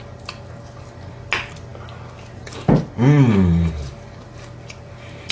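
Close-up eating sounds from chewing hot-sauced pork rinds: a few sharp mouth clicks and smacks. About three seconds in comes a hummed 'mmm' of enjoyment that falls in pitch over about a second.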